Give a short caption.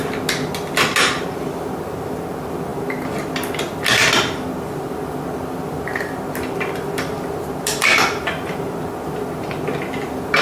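Plastic Duplo bricks clacking against each other and on a wooden tabletop.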